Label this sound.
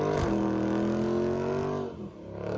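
car engine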